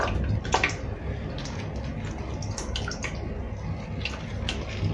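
Thick yogurt poured in a stream onto raw beef chunks in a pot: faint wet plops and drips, scattered as short separate ticks.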